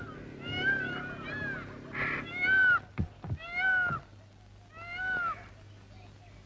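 A run of about eight short animal cries, each rising and falling in pitch, over a low steady hum, with a few dull thuds in between.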